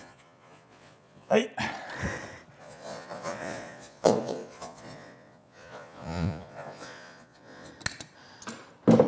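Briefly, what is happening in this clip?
Two men straining while bending a thick pine trunk with a metal bar: short effortful breaths, sighs and grunts with a few brief vocal sounds, in scattered bursts with pauses between.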